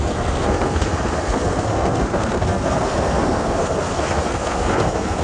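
Heavy wind noise on a phone held out of the window of a car driving at highway speed, mixed with the steady hiss of tyres and spray on a rain-soaked road.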